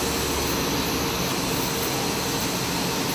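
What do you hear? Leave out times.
São Paulo Metro train standing at the platform with its doors open, its onboard equipment giving a steady hum with a couple of steady tones, over a background murmur of voices.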